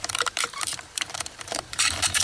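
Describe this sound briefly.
Irregular clicks, knocks and light rattles of small hard parts being handled and worked on, with a low steady hum underneath.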